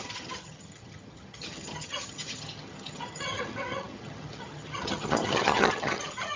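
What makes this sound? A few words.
squeaky toy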